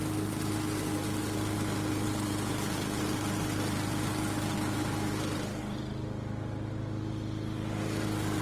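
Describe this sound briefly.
Honda walk-behind lawn mower engine running steadily under load as the mower cuts through grass and fallen leaves.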